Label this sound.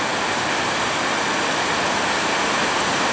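rain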